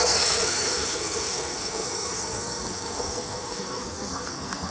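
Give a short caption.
Trenitalia 'Rock' double-deck electric multiple unit pulling out past the platform: its traction motors give a rising whine as it gathers speed.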